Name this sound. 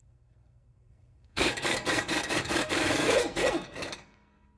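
impact wrench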